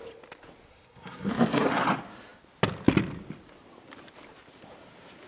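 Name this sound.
reciprocating saw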